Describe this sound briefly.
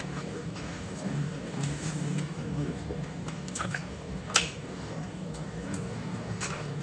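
Close-up chewing and crunching of cucumber salad and crackers, with short clicks of bites scattered through.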